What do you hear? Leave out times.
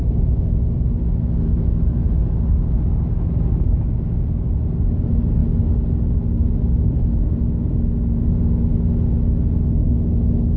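Plymouth Scamp cruising at steady highway speed, heard from inside the cabin: a constant low rumble of engine and road noise with a steady droning hum.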